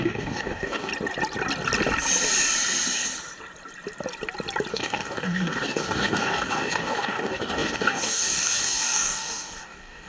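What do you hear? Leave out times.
Scuba diver breathing through a regulator underwater.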